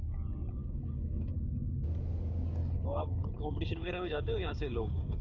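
A car's engine and road noise heard from inside the cabin while driving, a steady low rumble. A man's voice comes in over it about halfway through.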